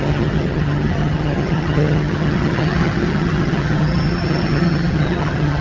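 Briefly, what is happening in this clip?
Steady low mechanical hum of a subway station: the escalator running and a train standing at the platform.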